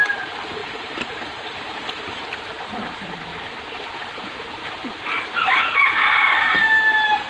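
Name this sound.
rooster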